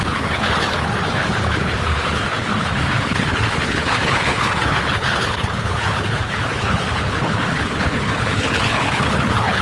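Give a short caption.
Motorbikes and cars riding round the wooden wall of a well-of-death show: a loud, continuous din of engines and wheels on the planks that swells a little now and then.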